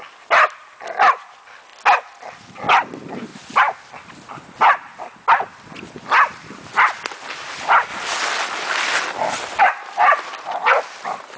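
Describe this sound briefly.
German Wachtelhund barking steadily at a cornered raccoon dog.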